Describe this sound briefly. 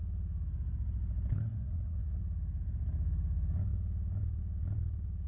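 Harley-Davidson Road Glide Special (FLTRXS) V-twin running through its twin exhaust pipes, blipped and revved several times between spells of idle; a deep, thick exhaust note.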